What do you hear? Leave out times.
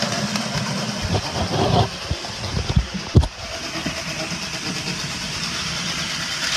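Hornby Irish Rail model locomotive running around its oval of track: a steady motor whir with a stream of small clicks from the wheels and track, a very noisy runner.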